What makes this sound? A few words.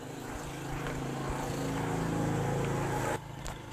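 motor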